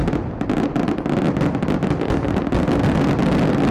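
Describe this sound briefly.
Aerial fireworks display.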